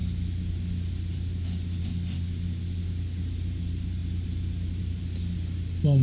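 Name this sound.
keyboard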